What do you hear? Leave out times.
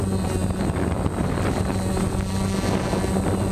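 Small multirotor drone's electric motors and propellers humming steadily while it hovers and climbs slowly, close to the camera.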